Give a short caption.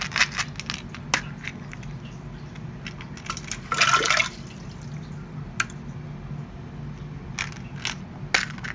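Plastic surprise eggs dropped into a toilet bowl of cola and coffee: clicks and rattles of the plastic shells.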